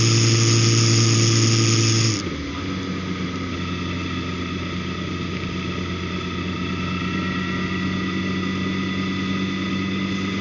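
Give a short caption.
Car engine and road noise heard from inside a moving car.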